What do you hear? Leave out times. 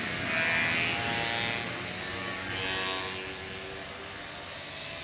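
Classic racing motorcycles passing one after another at speed, engines revving up and down through the corner.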